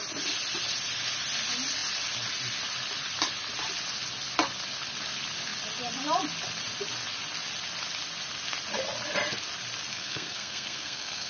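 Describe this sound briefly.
Pork belly pieces sizzling as they fry in an aluminium wok, with a metal spatula scraping and clicking against the pan now and then.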